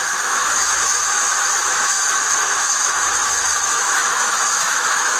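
Caterpillar 320D hydraulic excavator running steadily as it digs, a constant noisy machine sound with a deeper rumble swelling twice.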